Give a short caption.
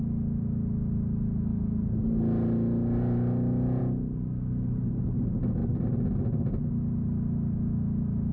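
Supercharged 6.2 L V8 of a 2022 Camaro ZL1 through an H-pipe catback exhaust, heard from inside the cabin while driving: a steady low engine note.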